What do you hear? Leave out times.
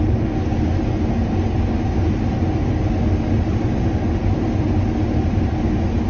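Steady drone of a combine harvester's engine and threshing machinery, heard from inside the cab while it harvests corn.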